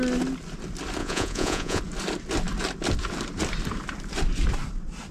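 Irregular crinkling and rustling with many sharp clicks, as of something being handled and unwrapped.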